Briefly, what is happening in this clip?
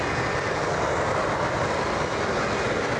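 F-35B's Pratt & Whitney F135 jet engine and shaft-driven lift fan running at high power as the jet hovers, a loud, steady jet noise with a faint high whine over it.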